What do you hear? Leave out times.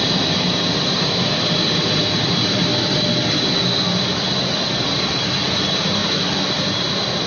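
Steady industrial running noise of a microwave medical-waste sterilization plant in operation.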